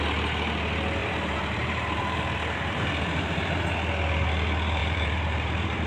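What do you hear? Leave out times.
New Holland tractor's diesel engine running steadily at low revs under load, towing two trailers heavily loaded with sugar cane.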